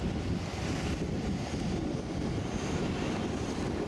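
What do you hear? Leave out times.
Twin Pratt & Whitney PT6A turboprops of a Piper PA-31T Cheyenne II climbing away after takeoff, a distant steady rumble, mixed with heavy wind noise on the microphone.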